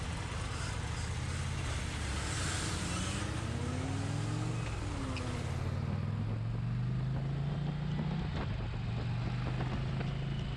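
2020 Indian Challenger's liquid-cooled V-twin engine pulling away from a stop and accelerating. Its pitch rises twice with a gear change between, over steady road and wind noise.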